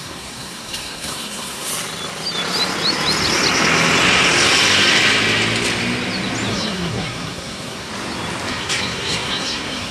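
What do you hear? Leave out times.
A motor vehicle passes by.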